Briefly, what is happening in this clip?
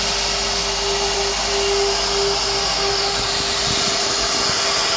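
CNC router spindle running with a steady whine as its bit carves a pattern into board, over a continuous hiss of cutting.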